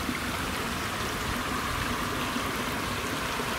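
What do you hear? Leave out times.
Shallow stream running and trickling over stones, a steady rush of water.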